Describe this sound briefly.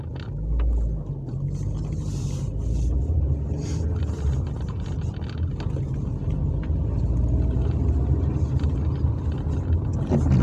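A car's engine and tyre noise on a wet road, heard from inside the cabin.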